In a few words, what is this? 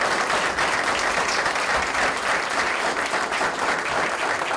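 applause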